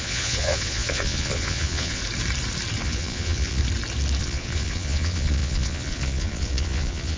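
Chopped onion sizzling steadily as it fries in hot oil in a pan, a fine crackling hiss.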